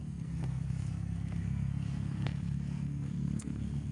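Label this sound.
vehicle engine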